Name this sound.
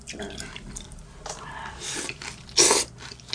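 slurping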